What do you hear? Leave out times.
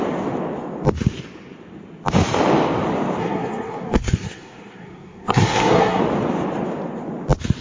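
Consumer aerial fireworks firing in succession a few feet away.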